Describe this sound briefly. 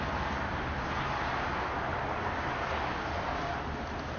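Steady rushing hiss of a gas jet from a hose-fed hand nozzle.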